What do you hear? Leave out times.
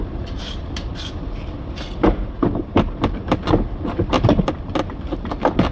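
Irregular sharp clicks, knocks and rattles of a 2011 Audi A5's plastic door trim panel being pulled and worked loose from the door, its retaining clips popping free, over a steady low background noise.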